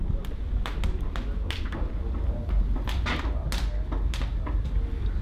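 Wood fire crackling in a fireplace: irregular sharp pops and snaps, some close together, over a low rumble.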